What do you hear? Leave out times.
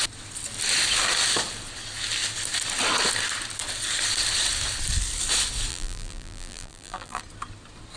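Fresh radish greens rustling and crackling as they are sorted and pulled apart by hand, in irregular bursts.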